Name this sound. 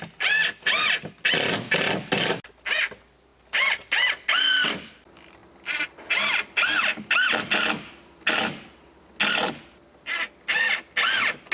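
power drill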